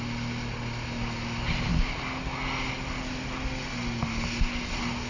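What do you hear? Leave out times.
Jet ski engine running at speed, its pitch shifting a few times, over the rush of spray and wind. The hull gives a few sharp slaps against the chop.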